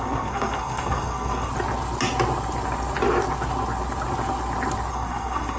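Lamb shank curry simmering in a large pan, bubbling steadily while a metal spoon stirs the broth, with one sharp click of the spoon against the pan about two seconds in.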